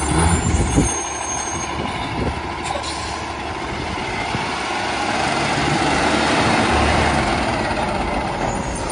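Automated side-loader garbage truck's diesel engine pulling away and driving past, growing louder in the middle as it passes. There is a heavy clunk about half a second in, and brief high-pitched squeals at the start and near the end.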